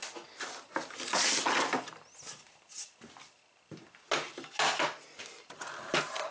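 Irregular clatter, knocks and scrapes of pieces of scrap wood being sorted through and handled in a workshop.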